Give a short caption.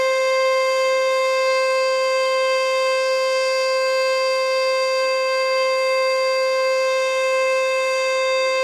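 American Signal Corporation T-121 Tempest eight-horn omnidirectional outdoor warning siren sounding its loud steady alert tone: one held pitch, rich in overtones, that neither rises nor falls. It is the alert signal, sounded for the system's monthly test.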